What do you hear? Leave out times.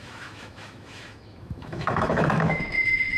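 Water pouring and trickling.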